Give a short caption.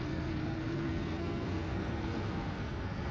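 BMW GS motorcycle engine running steadily under way, with the rush of wind and road noise; the engine pitch shifts a few times as the speed changes.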